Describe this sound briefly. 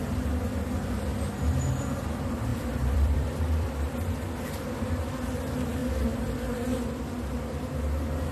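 Honeybees buzzing steadily as they crawl and fly over an open hive's frames and pollen patties, with a low rumble that comes and goes underneath.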